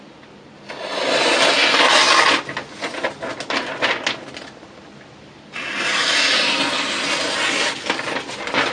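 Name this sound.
knife sharpening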